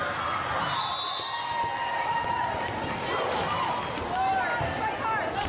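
A volleyball is struck several times in a rally with sharp slaps, the loudest near the end, over the steady babble and shouts of players and spectators echoing in a large hall. Short whistle tones sound from other courts.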